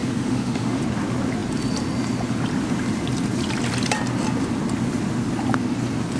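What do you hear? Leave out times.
A large pan of tteokbokki broth bubbling at the boil, over a steady low hum. Steel ladles clink against the pan a few times.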